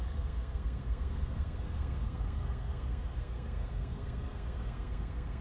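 Steady low-pitched engine and drivetrain noise inside the cabin of a 2018 Toyota Avanza 1.3 G manual driving slowly, its 1300cc dual VVT-i engine running. Engine and driveshaft sound come through into the cabin.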